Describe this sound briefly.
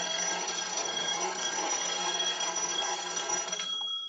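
Kellogg wooden wall crank telephone's original twin bells, rung by turning the hand-cranked magneto.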